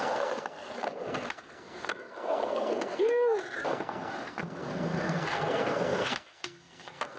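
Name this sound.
skateboard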